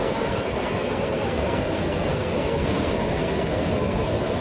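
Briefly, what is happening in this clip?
Ocean surf breaking and washing up a sandy beach: a steady rush of waves.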